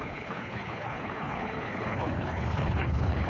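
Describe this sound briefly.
Outdoor location ambience.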